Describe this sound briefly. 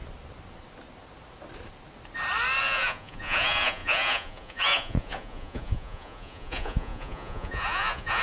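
Cordless driver driving pocket screws into a poplar cabinet-door frame in trigger bursts, the motor pitch rising and falling with each.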